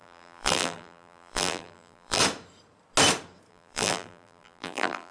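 Hand hammer striking a quarter-inch steel strap bracket on a makeshift steel anvil, six sharp blows a little under a second apart, each with a short metallic ring, hammering a distressed texture into the steel. A lighter metallic clatter follows near the end.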